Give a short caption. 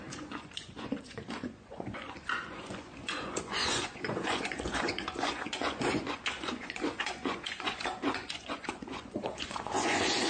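A person slurping and chewing tomato beef instant noodles, with clicks and scrapes of utensils on the bowl.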